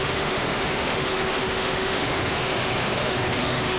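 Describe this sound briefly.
RC model Cessna Skywagon's motor and propeller in flight, heard from an onboard camera: a loud, steady drone under a heavy rush of noise.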